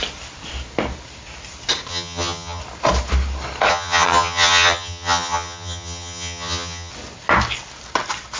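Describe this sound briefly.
Gloved hands handling a smartphone's unboxed packaging: cardboard box parts and tray tapped and set down on a wooden surface, and plastic wrapping crinkling. Irregular clicks and taps.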